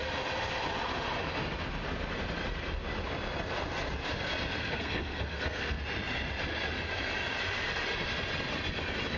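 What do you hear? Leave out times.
Freight train tank cars rolling past, steel wheels clacking over rail joints with a faint high wheel squeal.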